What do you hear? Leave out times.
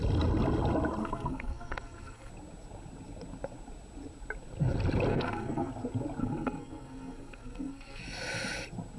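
Scuba diver breathing through a regulator underwater.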